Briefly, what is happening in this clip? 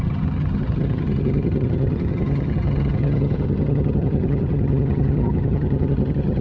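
Ducati Panigale V4 Speciale's V4 engine idling steadily in neutral while stopped.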